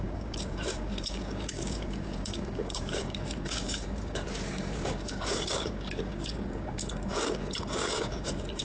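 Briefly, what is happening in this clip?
Close-up eating sounds: chewing and lip smacking on braised fish, with chopsticks clicking against the plate and bones, over a steady low hum.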